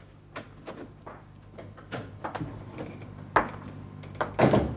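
A string of soft knocks like approaching footsteps, then a door latch clicking and the door swinging open with a low thud.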